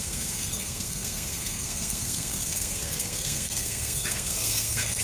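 Steady rain falling on the flooded paddy water and the mud around it, with a low rumble underneath.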